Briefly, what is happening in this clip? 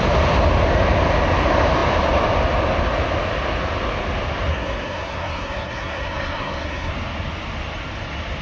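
Airbus A300-600R's two Pratt & Whitney PW4158 turbofans spooling up to takeoff thrust.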